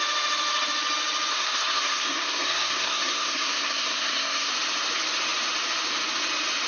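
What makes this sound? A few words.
drill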